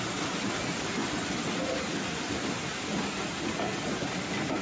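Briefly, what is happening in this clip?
Passenger coaches of a steam-hauled train rolling past close by: a steady rush of wheels on rail with frequent clicks over the rail joints.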